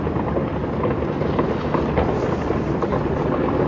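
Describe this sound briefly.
Fireworks display going off: a dense, continuous crackling and rumble of many bursts.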